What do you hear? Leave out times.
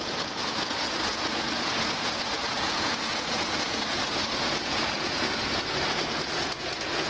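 O scale two-rail model trains rolling along the track: a steady rattle of metal wheels over rail and rail joints, swelling and easing a little as cars pass close.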